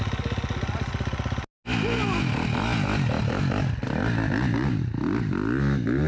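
Motorcycle engine running at a steady, even beat, then, after a brief cut about one and a half seconds in, revving up and down repeatedly.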